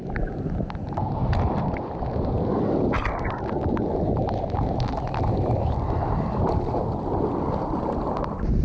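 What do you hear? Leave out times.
Rushing whitewater and splashing against an action camera on a surfboard riding through the foam, with wind buffeting the microphone.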